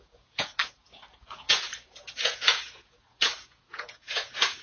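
Nerf foam-dart blasters firing: a string of about a dozen short, sharp puffs at irregular intervals.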